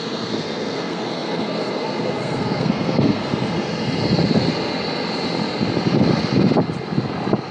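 Agusta A109 helicopter running, its turbine engines giving a steady high whine over broad rotor noise, with uneven low buffeting throughout. The whine drops away about six and a half seconds in.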